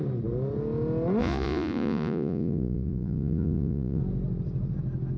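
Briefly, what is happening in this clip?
Motorcycle engine idling through its exhaust pipe and revved with the throttle.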